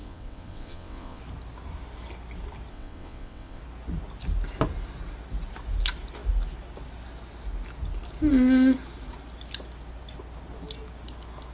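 Close-miked chewing of a fish taco, with small wet mouth clicks scattered through. About eight and a half seconds in there is a short hummed vocal sound, under a second long and the loudest thing heard.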